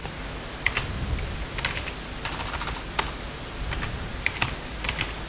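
Computer keyboard being typed on: about ten faint, light keystrokes in small irregular clusters as a short word is entered.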